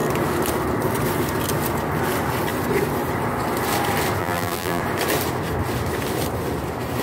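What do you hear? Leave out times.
Large fresh leaves rustling and crackling as they are handled and fitted onto a plaited woven band.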